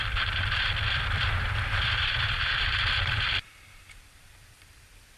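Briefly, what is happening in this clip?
Strong wind, about 20 mph, buffeting a kayak-mounted action camera's microphone, with choppy water splashing.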